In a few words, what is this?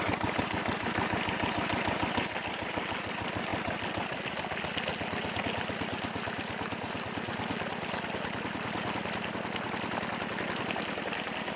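diesel engine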